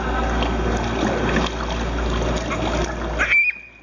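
Water splashing and churning in a stingray touch pool as the rays thrash at the surface for food, over a low steady hum. The splashing cuts off suddenly near the end, with a brief high tone.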